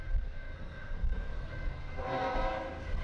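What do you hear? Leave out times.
BNSF GE ES44AC diesel locomotive leading a coal train approaches with a steady low engine rumble. It sounds its horn in the grade-crossing pattern: long, long, short, long, the first blast faint and the rest loud.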